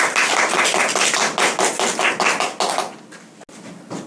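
A short round of applause from a small group, the separate hand claps coming quickly and then dying away about three seconds in.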